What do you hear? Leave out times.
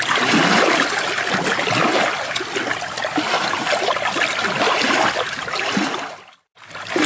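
Steady rushing noise of sea surf on an open beach.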